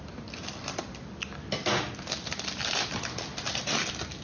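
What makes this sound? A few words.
plastic wrapper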